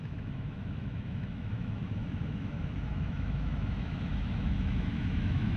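Street ambience: a low traffic rumble that grows steadily louder.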